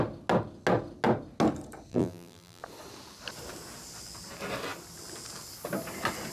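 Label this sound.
hammer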